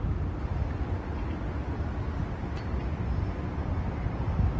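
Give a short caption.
Steady low outdoor rumble of city background noise.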